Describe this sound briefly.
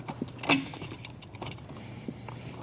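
Scattered sharp clicks, knocks and rubbing as a metal charge tube, its rubber intercooler coupler and a hose clamp are worked into place by hand in an engine bay.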